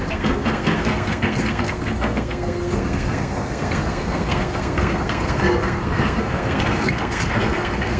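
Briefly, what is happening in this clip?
Cat 314E hydraulic excavator at work on rocky ground: its diesel engine runs steadily with a whine from the hydraulics. Frequent clanks and rattles come from the steel tracks and from rock under the bucket.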